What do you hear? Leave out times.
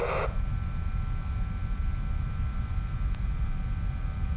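Skyhunter FPV plane in flight: a steady motor and propeller whine over a heavy low wind rumble.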